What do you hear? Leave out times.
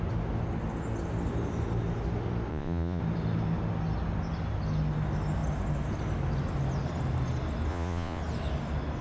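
City street ambience: a steady low rumble of distant traffic, with small birds chirping now and then.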